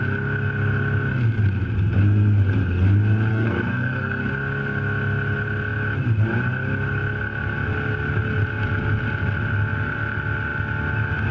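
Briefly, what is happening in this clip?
Trophylite desert race truck's engine running hard at speed, its note dipping and climbing back a few times, with a steady high whine over it.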